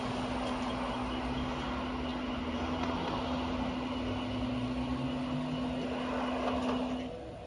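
A car on the move: steady road and engine noise with a low rumble and a constant hum. It drops off sharply near the end.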